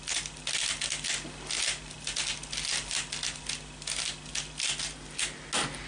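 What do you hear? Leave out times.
3x3 Rubik's cube being turned in a blindfolded solve, its layers snapping round with sharp clicks.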